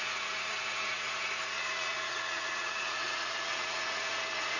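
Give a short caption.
Electric countertop blender running steadily, liquidizing chopped vegetables and water into a marinade.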